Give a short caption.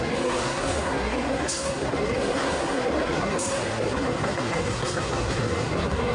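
Intermodal freight train cars rolling past: a steady loud rumble of steel wheels on rail.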